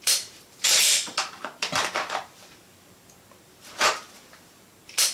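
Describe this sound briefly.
Sharp clicks and short rattles of dry-fire draw practice: a pistol drawn from and pushed back into a belt holster, the trigger clicking on an empty gun, and the slide racked to recock it.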